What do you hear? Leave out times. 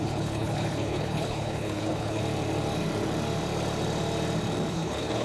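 50 cc Yamaha scooter engine running steadily on natural gas (methane) instead of petrol.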